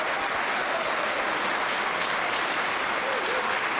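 Sustained applause from the lawmakers in the congressional chamber, even and unbroken.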